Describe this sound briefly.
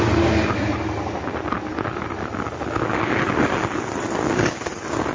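A Class 66 diesel locomotive passing at speed with a freight train.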